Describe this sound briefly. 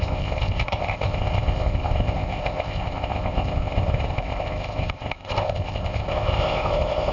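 Steady wind rush and ride rumble of a cyclocross bike crossing a grass course, picked up by a handlebar-mounted GoPro Hero.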